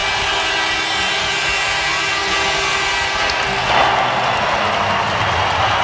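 Arena goal horn blaring over a cheering crowd after a goal. The horn cuts off about three and a half seconds in, and the crowd cheering swells and carries on.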